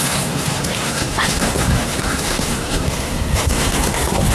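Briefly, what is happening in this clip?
Seven-week-old Labrador Retriever puppies playing on dry ground: scattered crackling and patter of paws scuffling through dry twigs and grass.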